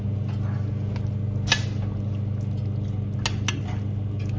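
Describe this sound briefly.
A spoon clinking against a glass baking dish while sauce is ladled over pork ribs: about six sharp clinks spread out, the last two in quick succession. A steady low hum runs underneath.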